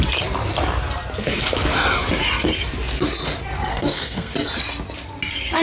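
Steel forks clinking and scraping on steel plates in quick, irregular clicks as noodles are eaten. Just before the end a voice starts up, one long sound falling slowly in pitch.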